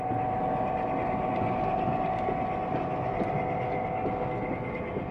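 1:29 scale model diesel locomotives running past on the track, a steady whine over a rushing rumble that swells at the start and fades near the end as they go by.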